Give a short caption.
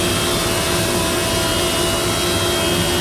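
Thickness planer running steadily with a dust collector while a walnut board feeds through its cutterhead.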